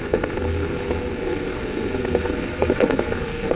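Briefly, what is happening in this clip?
Steady rush of wind over a camera microphone in paraglider flight, with scattered, irregular clicks.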